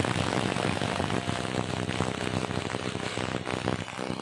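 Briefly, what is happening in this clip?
Two cordless impact drivers, an NRT Pro and a Total, hammering as they drive long lag screws into a wooden stump.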